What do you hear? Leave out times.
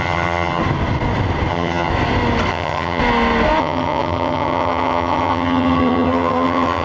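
Onboard sound of a single-seater racing car's engine at race pace, its pitch climbing through the gears with sharp breaks at each upshift.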